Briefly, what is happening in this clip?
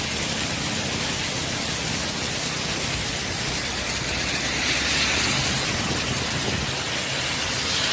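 Heavy rain hissing steadily, mixed with passing road traffic: engines and tyres on the wet road.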